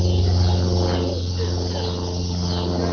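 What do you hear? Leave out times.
Insect chorus of cicadas and crickets: a steady high shrill with a few short chirps, set going by the darkness of the total eclipse. Under it runs a steady low hum.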